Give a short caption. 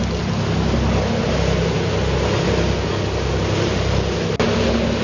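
Sportfishing boat running at sea: a steady engine drone with a pulsing low rumble, mixed with the rush of water and wind.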